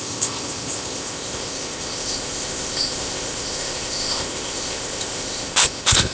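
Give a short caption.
Crickets or similar insects chirping steadily, one high unbroken drone with a chirp that repeats evenly beneath it. Several sudden rustles and knocks come and go over it.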